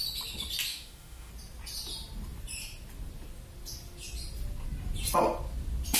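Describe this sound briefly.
Birds chirping in short, high calls scattered throughout.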